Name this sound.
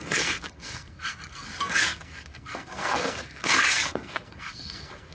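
concrete mix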